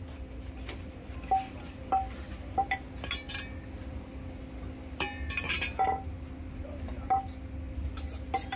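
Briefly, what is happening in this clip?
Metal cooking utensils clanking against a pan in irregular, ringing strikes.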